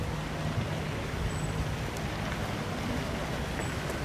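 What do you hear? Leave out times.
Steady outdoor city ambience: a wash of distant traffic with a low engine-like hum that fades in and out.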